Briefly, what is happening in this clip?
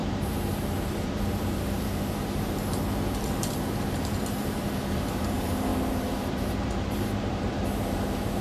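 Steady rail-yard background with a constant low mechanical hum, and faint short hisses of aerosol spray paint now and then as a piece is painted on a freight car.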